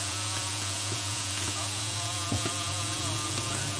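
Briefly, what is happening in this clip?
Liver pieces sizzling on a hot electric griddle: a steady frying hiss, with a low steady hum underneath.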